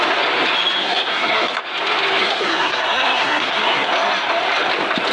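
Rally car engine running hard at speed, heard from inside the cabin, with steady noise from the tyres on the gravel. A sharp knock comes a little over a second in, followed by a brief dip in loudness.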